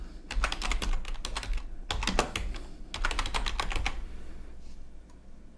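Typing on a computer keyboard: quick keystrokes in three short bursts, then a single click near the end.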